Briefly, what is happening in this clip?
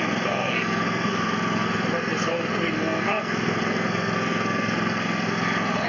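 A riding lawn tractor's gasoline engine on a cold start in freezing weather: a brief crank on the key.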